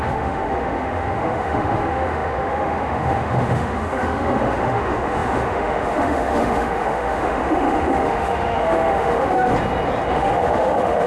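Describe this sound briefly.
JR East 209 series 500 electric commuter train running on the rails, with a faint whine rising slowly in pitch as it gathers speed. The running noise grows gradually louder, with a few light clicks from the wheels over the track.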